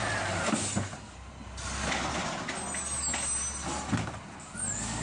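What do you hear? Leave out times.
Automated side-loader garbage truck working its lift arm: the diesel engine revs up and settles again and again to drive the hydraulics, with a steady high hydraulic whine that bends down and back up as the arm cycles.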